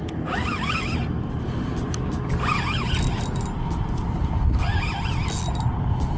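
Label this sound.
fishing reel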